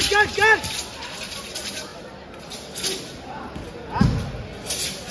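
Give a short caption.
Several voices giving short, loud shouts in quick succession, one after another and overlapping, with a few sharp slaps or stamps among them.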